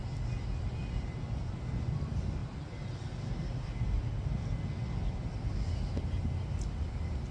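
Outdoor city ambience: a steady low rumble of distant traffic and wind on the microphone, with a faint tick about six and a half seconds in.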